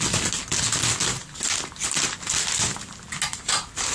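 Scissors snipping through a plastic courier packet in a run of irregular sharp cuts, with the plastic crinkling as the packet is pulled open.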